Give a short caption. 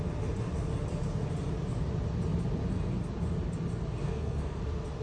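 Car wash dryer blowers blasting air over the car, heard from inside the cabin.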